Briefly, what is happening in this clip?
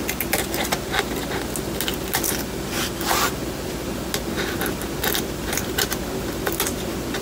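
Hobby knife cutting and scraping at the edge of a cut-out in a foam model-jet wing: faint, irregular small clicks and scratches.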